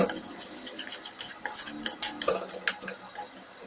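A metal spoon stirring and scraping through wet whole-wheat batter in a stainless steel bowl, with irregular clinks of spoon against the bowl.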